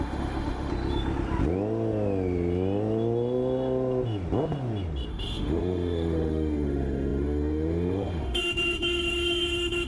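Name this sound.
motorcycle engine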